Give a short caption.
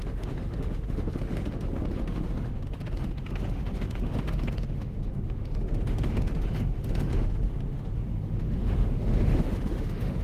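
Toyota vehicle driving on a rough dirt track, heard from inside the cabin: a steady low rumble of engine and tyres on gravel, with occasional knocks and rattles from the bumps.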